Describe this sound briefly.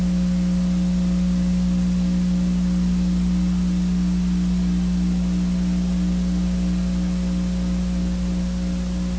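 Steady electrical hum made of a strong low tone with a deeper rumble and fainter overtones, unchanging throughout. This is the audio-line hum of blank videotape playing back with no programme sound recorded.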